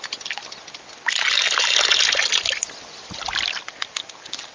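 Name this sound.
water pouring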